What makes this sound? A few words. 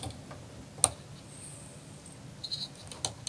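model locomotive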